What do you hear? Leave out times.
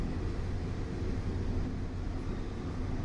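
JR West 225 series 100-subseries electric train running, heard from inside the car.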